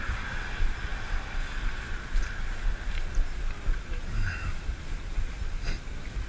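Wind buffeting the microphone of a camera on a moving bicycle: a continuous, unsteady low rumble with a steady hiss above it. There is one short click about five and a half seconds in.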